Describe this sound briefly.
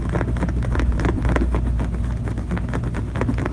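Light scratching and rustling on a fabric couch cushion, many small scratchy ticks over a steady low hum.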